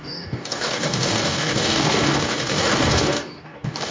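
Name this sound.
sewing machine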